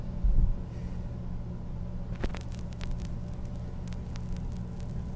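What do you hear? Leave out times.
Turntable stylus lowered onto a vintage vinyl LP.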